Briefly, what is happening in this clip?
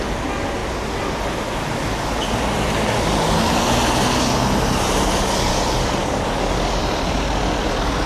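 Street traffic on a wet road.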